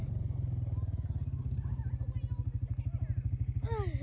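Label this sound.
ATV engine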